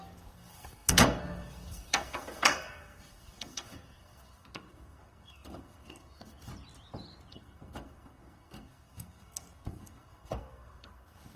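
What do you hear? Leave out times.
Scattered clanks and knocks of hand tools against a steel tank top.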